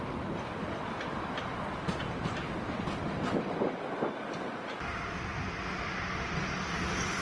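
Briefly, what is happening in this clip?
Freight train of bogie hopper wagons rolling past, wheels clicking and clattering over the rail joints.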